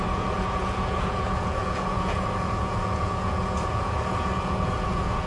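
A steady mechanical hum with a constant high-pitched whine, unchanging throughout.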